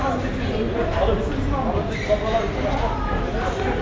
Weidengasse, Köln - Friday evening street ambience
street ambience Weidengasse Köln
(Sony PCM D50 + Primo EM172)